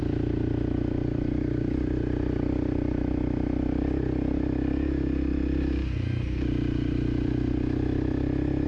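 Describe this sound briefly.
Motorcycle engine running steadily while riding, heard from on the bike. The engine note shifts to a new pitch a few times as the throttle or gear changes.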